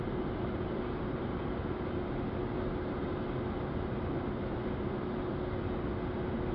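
Carrier mini-split air conditioner running steadily: a constant hum with one held tone. Its condenser fan is cycled off by the low-ambient pressure switch while head pressure builds toward the fan's cut-in point.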